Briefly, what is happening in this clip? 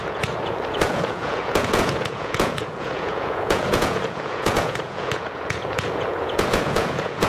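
Consumer compound firework battery (the VuurwerkTotal Partyraiser) firing continuously, shot after shot launching and bursting overhead.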